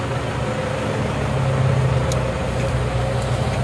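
Steady low hum over an even background hiss, with one faint tick about two seconds in.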